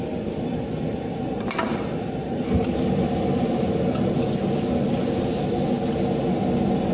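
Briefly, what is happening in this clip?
Metal spatula stirring and scraping salted egg yolk in a wok over a gas flame, the mixture sizzling.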